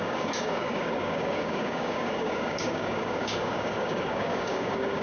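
Class 710 Aventra electric train running, heard from inside the carriage: a steady rumble and hiss with a few short sharp clicks, and a faint whine that rises slowly in pitch near the end.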